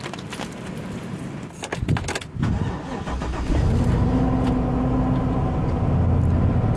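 Keys jangling in the ignition, then a Chevrolet pickup truck's engine cranking and catching about two and a half seconds in, running steadily afterwards: a cold start in freezing weather to warm the truck up.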